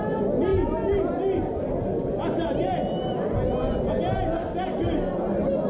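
Crowd of spectators in a large hall, many voices talking and shouting over one another without a break.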